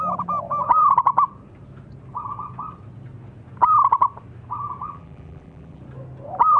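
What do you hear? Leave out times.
Zebra dove (perkutut) singing its staccato rolling coo.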